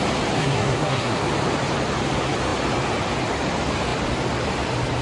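Steady rush of wind noise over a helmet-mounted microphone while riding a motorcycle, with a faint steady low hum beneath it.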